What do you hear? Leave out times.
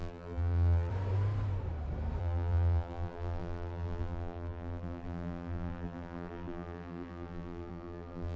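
Road and engine noise of a moving car.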